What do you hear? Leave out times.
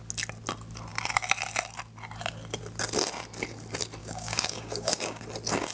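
Close-miked crunching and chewing of crispy fried seaweed chips (gim-bugak), one crisp bite after another, over a steady low hum.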